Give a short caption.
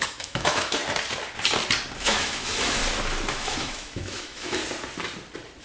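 A cardboard trading-card box being opened and its foil-wrapped packs pulled out and stacked: tearing cardboard, crinkling pack wrappers and sharp clicks as packs are set down.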